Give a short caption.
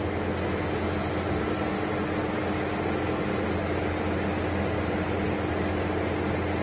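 Ditch Witch RT-115 trencher's engine running steadily.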